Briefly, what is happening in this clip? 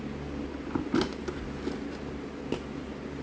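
A hard plastic bead-kit case being handled and opened.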